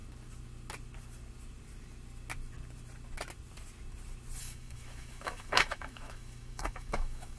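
Tarot cards being gathered up off a tabletop and shuffled: scattered light taps and slides of card on card and card on wood, coming faster and louder in the second half.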